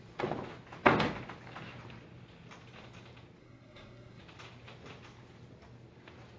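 Two heavy thumps about half a second in, followed by faint scattered clicks and knocks over a low steady hum.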